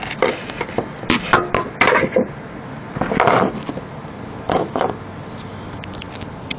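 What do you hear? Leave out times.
Irregular clicks, knocks and scrapes of objects being handled and set in place on a workbench, in scattered clusters.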